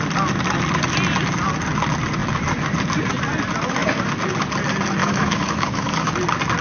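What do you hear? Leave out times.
Many horses' shod hooves clattering on a paved road in a rapid, continuous patter, over a steady low engine hum.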